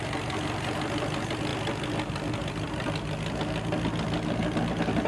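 Flathead V8 truck engine fitted in a 1952 Ford 8N tractor, running steadily as the tractor drives with its rear blade.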